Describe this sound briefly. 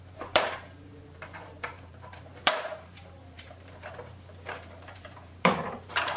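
Scissors snipping through plastic cable ties, each cut a sharp snap.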